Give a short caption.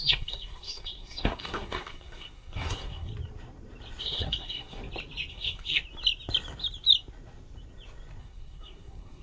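Seven-day-old desi (native) chicks peeping as they are held in the hand, in quick runs of short high peeps with some single sharp peeps. Scattered bumps and rustles come from the chicks being handled.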